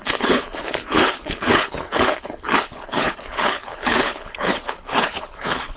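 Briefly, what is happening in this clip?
Biting and chewing of a cookie-and-ice-cream sandwich, close to the microphone: a quick run of mouth and chewing sounds.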